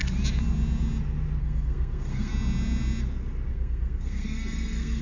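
Steady low rumble of a car heard from inside its cabin. A higher tone with overtones sounds twice, about two seconds apart, each lasting about a second.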